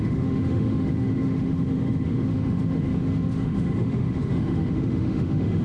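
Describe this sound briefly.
Jet engines of a Boeing 767-300 heard from inside the cabin.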